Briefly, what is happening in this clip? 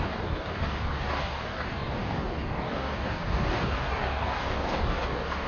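Small sea waves washing and splashing around shoreline rocks, with wind buffeting the microphone as a steady low rumble.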